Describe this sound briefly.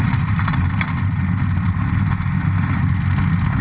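Rotax 912 flat-four aircraft engine and propeller of a Rans S7S running steadily with air rushing past, through a landing.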